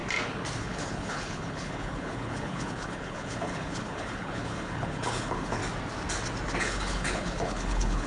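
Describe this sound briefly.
A crayon scratching on paper in short strokes as a drawing is coloured in, over steady room noise.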